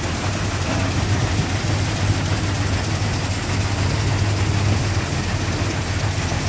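Paddy-cleaning blower fan machine and its loader conveyor running steadily: a constant low hum over an even rushing noise of air, with a faint high whine.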